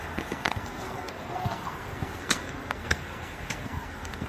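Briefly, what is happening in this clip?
Outdoor skatepark ambience: distant voices and short calls of people, with scattered sharp knocks and clacks of BMX bikes and scooters landing and rolling on concrete.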